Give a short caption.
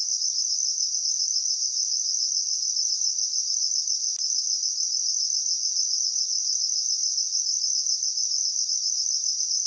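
Crickets chirping in a faint, steady, fast-pulsing trill.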